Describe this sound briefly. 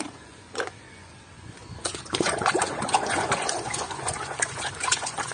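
A hand sloshing and splashing in a tub of muddy water, washing plastic toys. A few light clicks come first.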